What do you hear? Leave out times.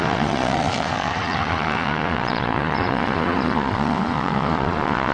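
Street traffic heard from a moving bicycle: cars and pickup trucks running and passing close by, their engine notes rising and falling over a steady rush of road noise.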